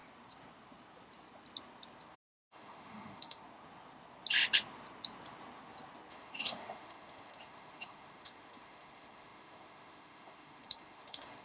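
Computer keyboard keys clicking as code is typed: irregular short keystrokes in small bursts, busiest about four seconds in and near the end. The sound cuts out to dead silence for a moment about two seconds in.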